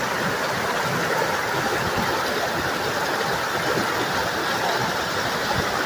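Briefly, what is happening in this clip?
Mountain river rushing steadily over rocks and down a small waterfall.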